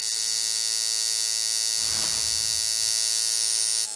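Electric tattoo machine buzzing steadily as the needles run in the skin. There is a brief low rustling noise about two seconds in. Near the end the buzz drops in level and changes tone slightly as another machine is heard.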